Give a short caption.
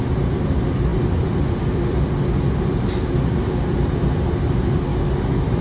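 Cabin noise of a Kansas City streetcar (CAF Urbos 3 light rail vehicle): a steady low rumble with a steady hum running through it.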